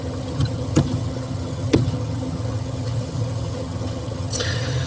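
Two sharp computer mouse clicks about a second apart, over a steady low electrical hum.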